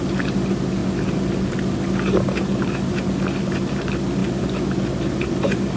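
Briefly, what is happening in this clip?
A person faintly chewing and biting a fried onion ring, with small crunchy clicks, over a steady low hum.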